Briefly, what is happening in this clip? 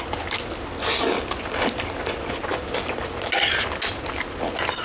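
Eating sounds: biting and chewing food in irregular bursts, with cutlery clinking against dishes now and then.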